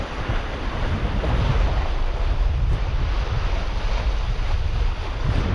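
Wind buffeting the microphone in a steady low rumble, with sea swell washing and breaking in whitewater against the rock ledge below.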